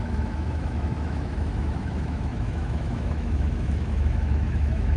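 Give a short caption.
City street traffic: vehicle engines running and idling, a steady low rumble with hiss over it.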